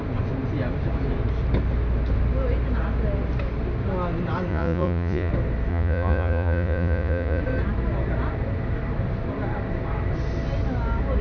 內湖區, Taipei City - Neihu Line (Taipei Metro)
from Gangqian Station to Dazhi Station
Binaural recordings